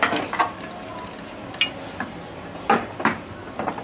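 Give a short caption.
Scattered light clicks and taps.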